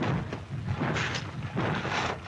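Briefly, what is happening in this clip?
A run of irregular thumps and clanks.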